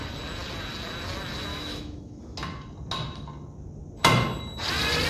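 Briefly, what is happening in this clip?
Cordless impact gun run in two short bursts.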